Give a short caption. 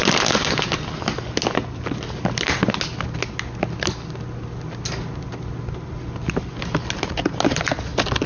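Red plastic mesh bag of in-shell peanuts crinkling and rustling as it is jostled, with the shells rattling against each other in a run of sharp crackles.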